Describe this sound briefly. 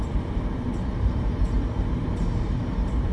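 Car driving on a snow-covered road, heard from inside the cabin: a steady low rumble of engine and tyres with a constant hum.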